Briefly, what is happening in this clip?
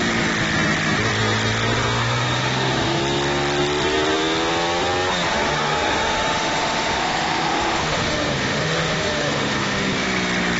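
Pit bike engine at racing speed, heard from on board: it revs up in rising runs, drops sharply and winds up again over and over as the bike accelerates out of corners and backs off into the next. Very loud throughout.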